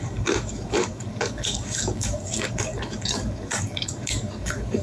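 A person chewing a mouthful of food close to the microphone, with irregular faint wet mouth clicks and smacks.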